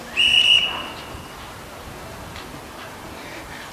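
A single high, steady whistle-like tone, starting just after the beginning and lasting a little over a second.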